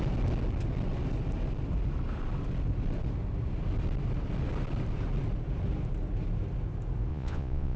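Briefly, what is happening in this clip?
Road noise of a car driving on the freeway under wind buffeting the microphone: a loud, steady, low rumble.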